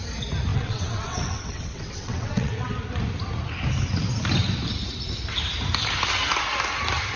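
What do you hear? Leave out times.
Basketball bouncing on a hardwood gym floor during a game, under shouting from players and spectators that echoes in the gym.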